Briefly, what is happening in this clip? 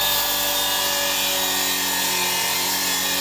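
Bench grinder running with a wire brush wheel scrubbing the metal pan of an old kitchen scale to strip rust and corrosion: a steady motor hum under a dense rasping hiss.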